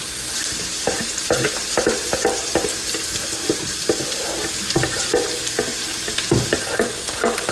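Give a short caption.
Chopped onions and peppers sizzling in a frying pan while being stirred.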